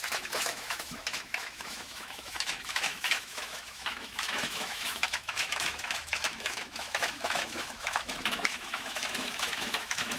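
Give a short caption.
A dog splashing and pawing in a galvanized metal tub of water.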